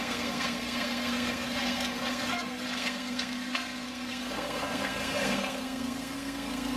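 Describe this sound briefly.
Vermeer wood chipper running under load, its engine holding a steady note while it chews through branches and blasts chips out of the discharge chute in an uneven grinding rush.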